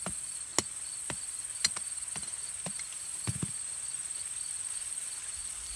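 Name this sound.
hammer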